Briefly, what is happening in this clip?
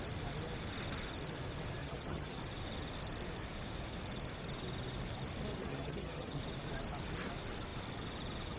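Crickets chirping.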